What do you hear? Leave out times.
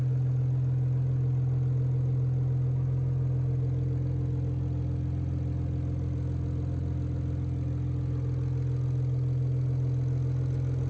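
BMW N54 inline-six, converted to a single turbo on an equal-length manifold with an open dump pipe, idling steadily.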